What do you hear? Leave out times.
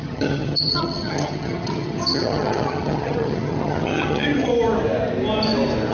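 Pickleball rally: sharp pocks of paddles hitting the plastic ball and the ball bouncing on a hardwood gym floor, echoing in the large hall, with short sneaker squeaks.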